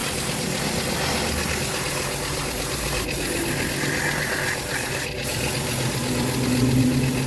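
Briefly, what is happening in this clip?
Air-powered gravity-feed spray gun hissing as it sprays paint onto a brake drum, over the steady running hum of an air compressor.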